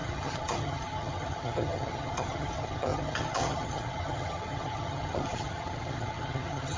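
A wooden spoon stirring a creamy sauce in a metal pan, knocking lightly and irregularly against the pan about a dozen times, over a steady low hum.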